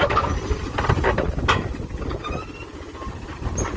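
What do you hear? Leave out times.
Powertrac Euro 50 tractor's three-cylinder diesel engine running as it pulls a trailer away along a dirt track, with several sharp metal clanks from the trailer.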